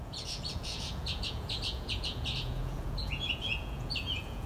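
Small birds chirping: a quick run of short, high chirps in the first half, then a few brief falling notes later, over a low rumble.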